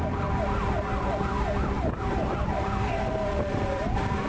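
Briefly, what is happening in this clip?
Fire truck siren sounding as the ladder truck responds.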